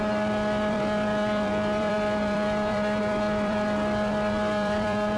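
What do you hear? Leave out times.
Formula Mazda race car's Mazda rotary engine running hard at a steady pitch, heard on the car with a rough rush of wind and road noise underneath.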